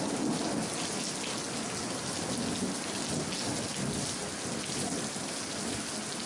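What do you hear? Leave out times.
Heavy thunderstorm rain falling steadily, with rolling thunder rumbling.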